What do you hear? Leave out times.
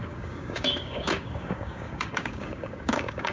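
Skateboard clacking and knocking on concrete: a string of sharp hits.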